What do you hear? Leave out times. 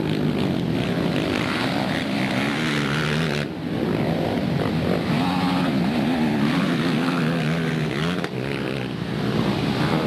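Several racing quad bikes' engines running hard together, revving up and down so the overlapping engine notes keep rising and falling in pitch.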